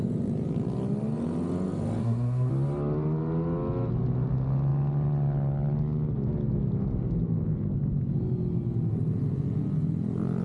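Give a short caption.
Pit bike's single-cylinder four-stroke engine, a Honda CRF150R, revving up and dropping over and over as the rider accelerates out of corners and shuts off into them.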